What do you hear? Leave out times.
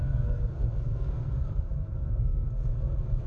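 Onewheel electric board's hub motor whining, its pitch drifting up and down with speed, over a steady low rumble of the tyre rolling on grass and wind on the board-mounted microphone.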